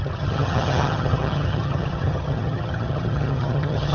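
Wind rumbling on the microphone over the wash of choppy sea waves, a steady low rumble.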